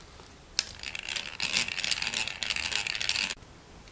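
Hand-cranked eggbeater drill turning, a fast clicking rattle as its bit cuts through gasket paper, starting just after a single click and cutting off suddenly about three and a half seconds in.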